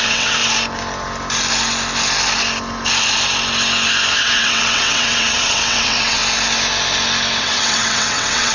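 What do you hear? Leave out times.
Suction pump drawing water and air through a suction tip held at the water surface of a Langmuir-Blodgett trough, aspirating dirt off the surface. It makes a continuous hissing suction noise over a low steady hum, cutting out briefly several times.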